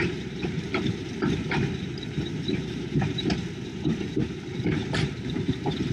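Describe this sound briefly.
Hythe Pier Railway's small electric train running along the pier track.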